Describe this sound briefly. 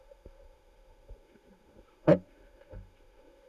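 Underwater ambience picked up by a camera held below the surface in shallow water: a steady muffled rush with a faint hum.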